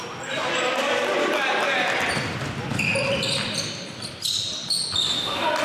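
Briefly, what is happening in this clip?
Live game sound of an indoor basketball game: players shouting and calling out over the ball bouncing on the court.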